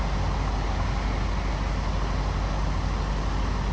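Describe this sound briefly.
Steady low drone of idling diesel semi-trucks and road traffic, unchanging throughout.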